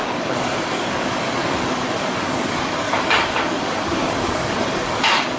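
Silicone spatula stirring and pressing a thick mixture in a glass bowl, with a few short clicks against the glass about three seconds in and again near the end, over a steady hiss.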